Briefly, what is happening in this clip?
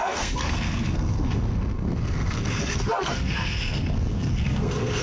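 Loud, continuous growling and snarling from wolves and a Tibetan mastiff feeding together on a carcass, with two short rising yelps.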